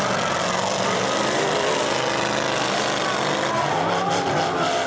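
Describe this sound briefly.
Several semi-stock demolition derby cars' engines running hard and revving, their pitch rising and falling over and over as the cars drive around and push against each other on the dirt.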